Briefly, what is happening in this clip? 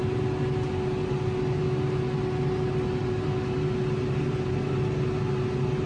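John Deere tractor engine running with a steady low drone and a constant hum.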